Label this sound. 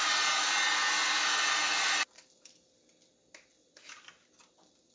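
heat gun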